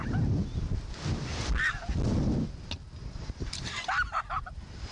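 Riders' short shrieks and yelps on a Slingshot reverse-bungee ride, three brief cries near the start, about one and a half seconds in and about four and a half seconds in, over wind buffeting the camera's microphone as the capsule swings.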